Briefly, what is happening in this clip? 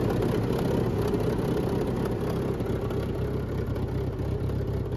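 The four-cylinder engine of a 1931 McCormick-Deering Industrial 20 crawler tractor idling steadily.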